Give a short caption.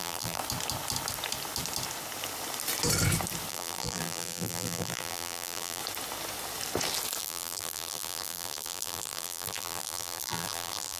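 Potato pieces deep-frying in hot oil: a steady sizzle full of quick crackles and pops.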